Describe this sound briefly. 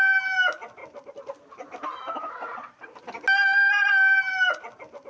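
Australorp chickens calling.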